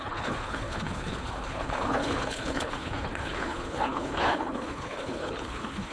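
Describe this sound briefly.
Mountain bike riding over a dirt trail: tyres rolling on dirt and gravel with wind noise on the microphone, and the bike rattling over bumps.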